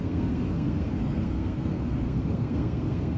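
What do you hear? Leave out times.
Cabin noise of a Boeing 767-300ER's Pratt & Whitney PW4060 engines through landing.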